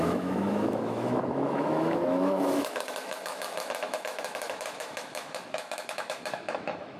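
Renntech-tuned 2018 Mercedes-AMG C43's twin-turbo V6 exhaust accelerating hard away, its pitch climbing for about three and a half seconds. Then the throttle closes and the exhaust crackles and pops in a rapid, uneven string that thins out over about four seconds.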